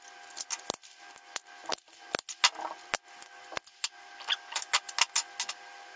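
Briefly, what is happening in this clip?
Plastic laptop battery pack casing being pried apart with a flat screwdriver.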